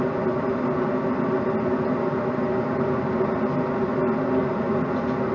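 80% gas furnace running: a steady mechanical hum from its inducer motor, with a few constant tones, unchanged throughout.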